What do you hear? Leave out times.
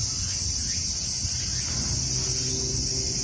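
Steady, high-pitched chirring of insects.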